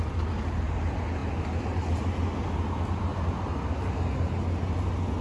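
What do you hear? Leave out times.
Steady low rumble of city street traffic, coming in suddenly and holding evenly.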